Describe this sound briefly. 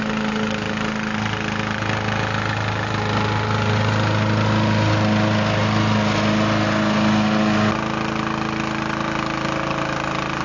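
Partner P145107H lawn tractor running steadily while mowing, its engine drone carrying a strong low hum.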